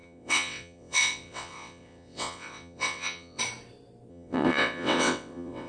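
A spoon clinking against a bowl as sauce is knocked off it: a series of sharp, ringing clinks, about two a second, then a louder clatter of scraping and knocks about four and a half seconds in.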